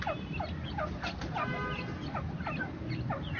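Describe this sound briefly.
Grey francolin hen and her small chicks calling faintly: scattered thin chick peeps and soft clucks throughout, with a few short runs of rapid repeated peeping.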